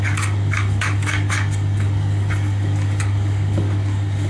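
Light clicks and clinks of small hard parts being handled, several in quick succession in the first two seconds, then sparser, over a steady low hum.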